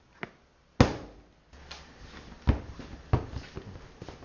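Bread dough being worked on a stainless-steel worktable: a sharp thud about a second in as the dough is turned out of its plastic tray and dropped onto the steel, then three or four softer knocks and light rubbing as it is handled.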